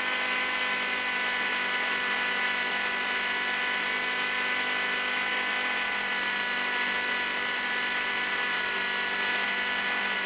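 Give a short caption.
Model helicopter's motor and rotors heard from a camera strapped to its underside: a steady, high whine whose pitch wavers slightly as it flies.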